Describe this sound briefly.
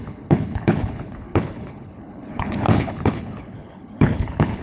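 Aerial firework shells bursting one after another.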